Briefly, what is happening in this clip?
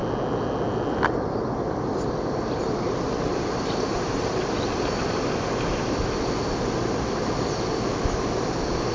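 Steady outdoor riverside ambience: an even rush of flowing river water, with a thin, high insect drone over it and a few faint chirps.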